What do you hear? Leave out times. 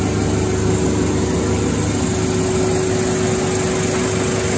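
Timesaver wide belt sander with a 20 hp motor running steadily, a constant machine hum with one clear steady tone under an even whir.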